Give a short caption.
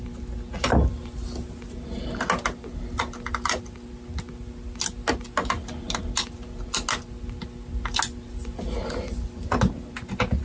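Scattered clicks, taps and knocks of plastic and metal chainsaw parts being handled and fitted by hand.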